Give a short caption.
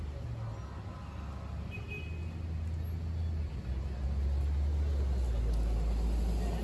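City street traffic.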